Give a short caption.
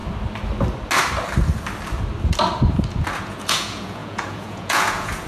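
Flat mop pushed and knocked about on a tiled floor, with flip-flops slapping the tiles: about eight sharp, irregular knocks and slaps, some with a short swish.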